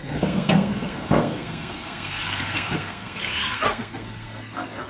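Gas barbecue grill's lid being lifted open with a clunk about a second in, then meat sizzling over the lit burners.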